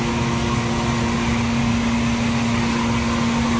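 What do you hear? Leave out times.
Mini rice mill plant machinery running.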